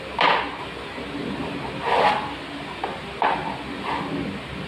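A hand-held pad scraping over a wall surface in separate rubbing strokes: a sharp stroke about half a second in, a softer one about two seconds in, and a short sharp scrape about three and a half seconds in.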